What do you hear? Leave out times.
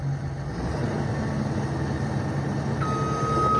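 2013 Cat 320EL hydraulic excavator's diesel engine idling steadily.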